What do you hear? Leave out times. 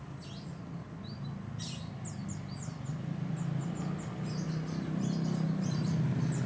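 Passing road traffic: motor vehicle engines swelling and fading several times, their pitch rising and falling, with short high bird chirps over them.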